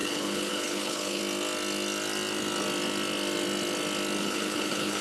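Boat engine running steadily while under way, with a constant hiss of wind and water.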